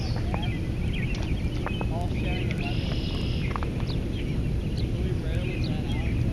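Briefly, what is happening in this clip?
Outdoor ambience of many small birds chirping and singing over a steady low background rumble.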